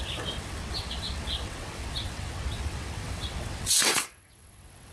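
A Central Pneumatic air staple gun fires once about three and a half seconds in with a sharp bang, driving a staple through aluminum trailer siding into the wood framing beneath.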